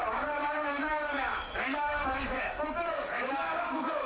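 A man speaking continuously, in the manner of a commentator.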